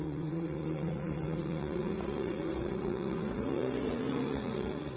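Outboard motor running at high throttle on a boat grounded in very shallow water, its propeller churning up spray. The engine hum holds steady, rises in pitch about three and a half seconds in, then drops back near the end.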